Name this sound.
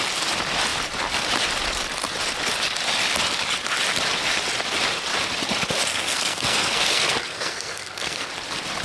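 rooster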